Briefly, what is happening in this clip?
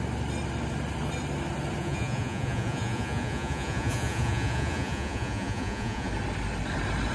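Budd RDC-1 self-propelled diesel railcar running close by.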